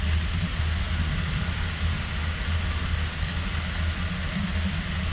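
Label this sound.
model train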